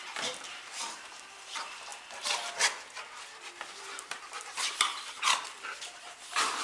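Dogs play-fighting: a run of short, irregular huffs and scuffles, the loudest bursts about two and a half and five and a half seconds in.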